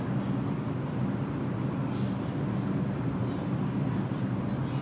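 New York City Subway train at a station platform, a steady low hum and rumble that does not change in level.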